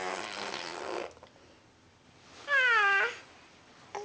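Baby vocalizing: a breathy, rough sound through the first second, then a short, loud squeal about three seconds in whose pitch dips and rises again.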